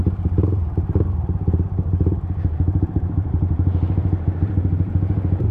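Bored-up 170 cc Yamaha MX King single-cylinder four-stroke with an ROB1 aftermarket exhaust, running at low revs as the bike slows and then idling steadily at a stop.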